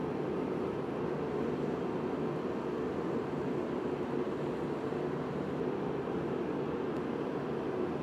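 Steady blowing hum of a running shop heater, even and unchanging, heaviest in the low middle range.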